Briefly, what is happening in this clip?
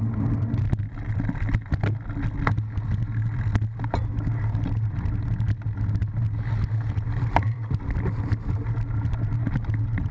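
Steady low rumble of wind and riding noise on a bike-mounted action camera as a cyclocross bike is ridden fast over grass, dirt and tarmac, with frequent small rattles and knocks from the bike and camera mount over the rough ground.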